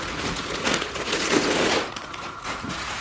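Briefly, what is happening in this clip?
Bubble wrap and clear plastic wrapping crinkling and crackling as it is pulled off a boxed set of LP records.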